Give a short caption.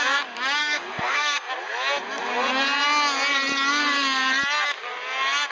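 Racing snowmobile engines at high revs, their pitch rising and falling again and again as the sleds accelerate and pass.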